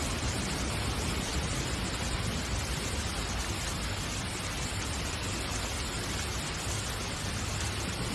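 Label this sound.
background noise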